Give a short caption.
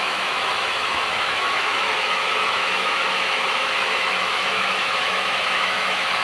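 Vacuum cleaner running steadily, air rushing through its metal wand with a constant hiss and a faint motor hum underneath.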